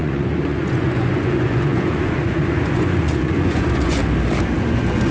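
Brown paper wrapping rustling and crinkling as hands pull it apart, with a couple of sharp crackles a little after four seconds in. Under it runs a steady low mechanical rumble.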